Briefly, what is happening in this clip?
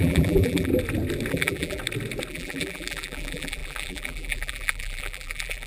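Underwater sound heard through a camera housing.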